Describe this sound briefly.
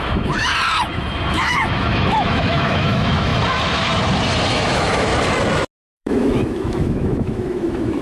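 Boeing 777 passing low overhead on approach: loud rushing jet engine noise with a whine that slides down in pitch, over low wind rumble on the microphone. After a brief cut, an approaching Airbus A320-family airliner's engine noise comes in softer, under gusting wind.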